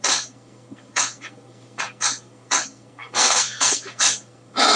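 A brush swept in short quick strokes, about ten at roughly two a second, with a longer, louder stroke near the end.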